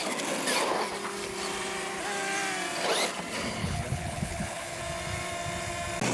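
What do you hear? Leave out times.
Losi LMT radio-controlled monster truck running on a 2S battery: its brushless electric motor and drivetrain whine, rising and falling in pitch as it speeds up and slows.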